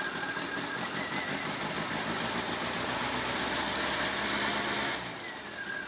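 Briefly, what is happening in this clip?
Bayliner boat's inboard engine, run on flushing muffs, starting and running steadily. It is test-running after its cracked block was patched with JB Weld.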